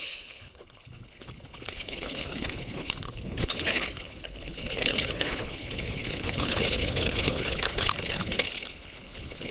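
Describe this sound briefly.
Mountain bike descending fast on a gravel and dirt trail: tyres crunching over loose gravel and the bike rattling over bumps, under heavy wind buffeting on a chest-mounted action camera's microphone.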